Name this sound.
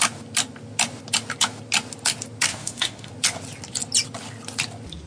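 slime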